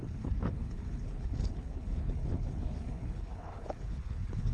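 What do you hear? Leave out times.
Wind buffeting the microphone of a bicycle-mounted camera while riding, with the tyres rolling over cracked asphalt. A few short knocks and rattles from the bike over the rough pavement.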